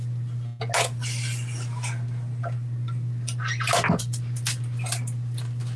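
A few sharp clicks and knocks of craft supplies being handled, such as a roll of tape, the loudest about three and a half seconds in, over a steady low hum.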